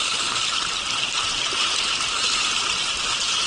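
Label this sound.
sea waves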